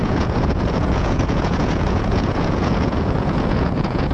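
Loud, steady rushing noise with no clear pitch or rhythm: wind blowing across the microphone.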